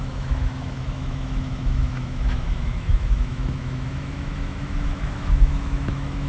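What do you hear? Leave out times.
A steady low motor hum with gusts of wind on the microphone.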